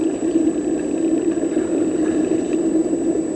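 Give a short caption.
A steady low hum heard underwater.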